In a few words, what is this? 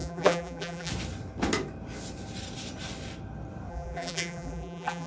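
handling noise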